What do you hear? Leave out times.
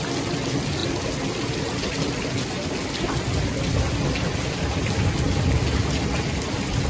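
Heavy rain falling steadily on trees and foliage: an even hiss with scattered tiny drop ticks.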